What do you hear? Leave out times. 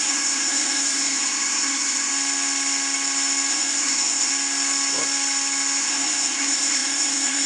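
Black & Decker RTX rotary tool running at steady speed, belt-driving a homemade tool post grinder spindle with a diamond burr: a constant high whine made of several fixed tones.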